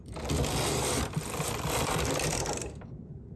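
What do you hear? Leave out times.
Singer 328 Memo-Matic knitting machine carriage sliding across the metal needle bed, knitting a row with a clattering swish.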